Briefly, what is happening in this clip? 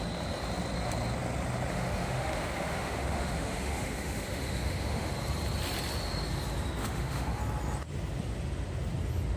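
Steady low rumble of a vehicle in motion, heard from on board, with a faint thin high whine now and then.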